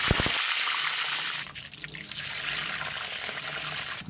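Potato pieces frying in hot oil in a kadai: loud sizzling that starts as they go in, eases briefly about one and a half seconds in, then carries on until it cuts off near the end.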